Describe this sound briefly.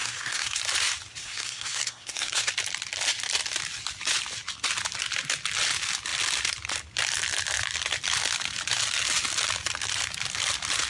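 Small plastic bags of diamond painting drills crinkling and rustling as they are handled and sorted, with many small crackles.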